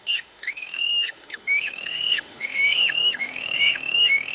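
African penguins calling: a rapid run of harsh, high squawks, several overlapping, each a held note that drops off sharply at its end.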